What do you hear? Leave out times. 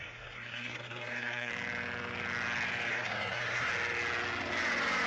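Aircraft engines growing steadily louder: a small piston helicopter flying low toward and over, with a Junkers Ju 52's engines running for takeoff.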